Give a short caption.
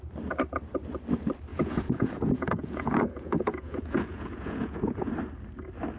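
Plastic toy animal figures tapped and knocked against a wooden tabletop.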